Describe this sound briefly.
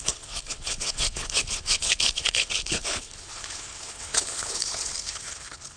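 Handsaw cutting through a banana plant's fibrous, watery pseudostem close to the ground, in rapid back-and-forth rasping strokes.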